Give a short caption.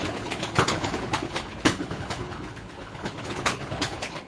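A loft full of domestic pigeons, Turkmen smooth-headed and Baku pigeons, cooing, with wings flapping as birds take off, fly and land on the perches.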